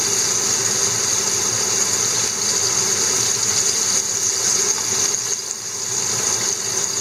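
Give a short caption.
Butterflied horse mackerel deep-frying in a pan of hot oil: a steady sizzle and bubbling.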